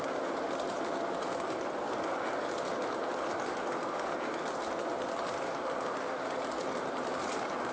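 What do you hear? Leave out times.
O gauge model boxcars rolling past on three-rail track: a steady rolling rumble of metal wheels, peppered with many light clicks.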